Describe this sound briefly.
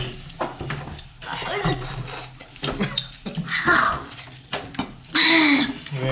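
Young children's voices making short exclamations and mouth sounds while eating, over a low steady hum.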